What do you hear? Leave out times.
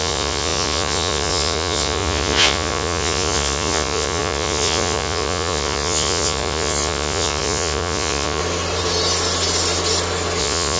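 Electric dog grooming clippers running with a steady hum while cutting through a Yorkipoo's coat, with a rasping edge and a few sharp clicks.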